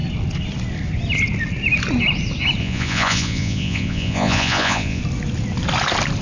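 A hand sloshing and probing in shallow muddy paddy water and mud, with several splashes in the second half.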